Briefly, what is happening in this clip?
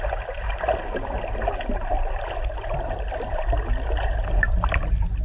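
Muffled underwater sound heard through a GoPro's waterproof housing while snorkelling.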